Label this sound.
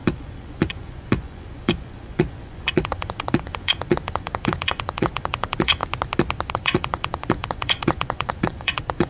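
clicks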